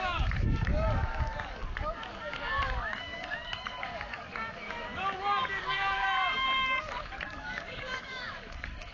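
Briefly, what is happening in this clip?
Spectators yelling and cheering for passing cross-country runners, several high voices overlapping, some in long drawn-out shouts.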